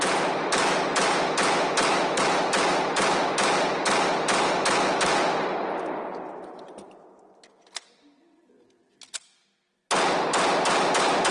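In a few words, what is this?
pistol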